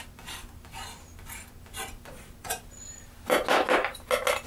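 Metal palette knife making soft scraping strokes of oil paint on canvas, then a quick run of about eight sharp clicks and taps against the palette as the knife is worked in the paint, starting about three and a half seconds in.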